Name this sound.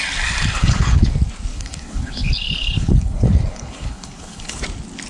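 fishing reel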